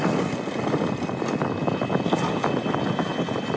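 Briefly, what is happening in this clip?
Bench drill press running with a steady motor whine while its long twist bit bores a deep hole into a thick block of wood, chips churning out of the hole.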